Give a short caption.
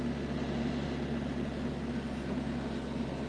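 TYM 474 compact diesel tractor engine running steadily.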